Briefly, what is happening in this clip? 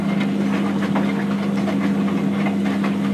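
Hotpoint NSWM 843C front-loading washing machine with an inverter motor, in the wash phase with its drum tumbling a full load of wet laundry: a steady low hum with water sloshing and scattered small knocks.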